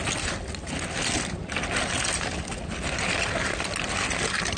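A gloved hand scratching and scraping through loose soil, dead leaves and roots, with irregular small crunches and clicks.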